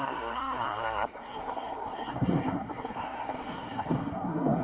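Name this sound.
wind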